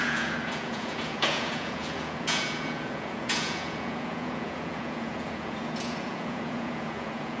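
Metal clanking from a gym cable machine: three sharp clanks with a short ringing about a second apart, then a lighter metallic click about five and a half seconds in as the selector pin on the weight stack is moved.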